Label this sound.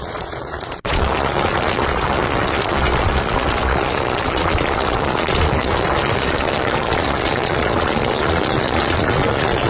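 boiling pot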